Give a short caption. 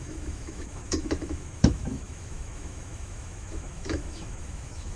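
Light scattered clicks of metal hand work as the air-spring top cap is tightened into a RockShox Recon Silver RL fork leg.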